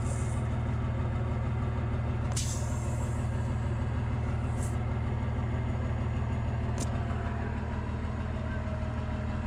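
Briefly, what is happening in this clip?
A vehicle engine idling steadily close by.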